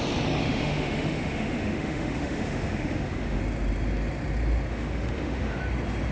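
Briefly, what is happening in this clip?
Road traffic running steadily.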